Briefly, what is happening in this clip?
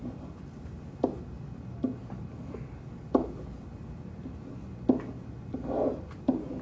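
A pen tapping and stroking against an interactive whiteboard surface as numbers are written by hand.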